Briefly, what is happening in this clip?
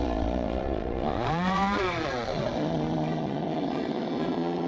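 Two-stroke chainsaw cutting tree branches, its engine revving up and dropping back.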